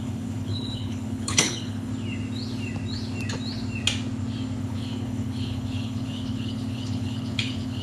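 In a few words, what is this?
bird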